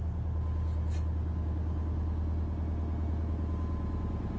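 A fishing boat's engine running steadily with a deep, even hum. There is a brief tick about a second in.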